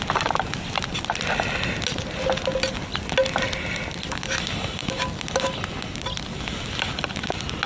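Wood campfire crackling, with irregular sharp snaps and pops.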